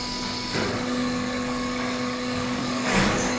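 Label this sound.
industrial machinery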